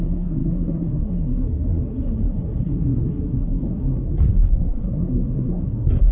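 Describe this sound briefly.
A car driving, heard from inside the cabin: a steady low drone of engine and road noise.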